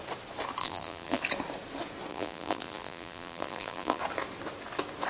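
Close-miked chewing of Caesar salad greens: soft, irregular crunches and wet mouth clicks, with one sharper click near the end.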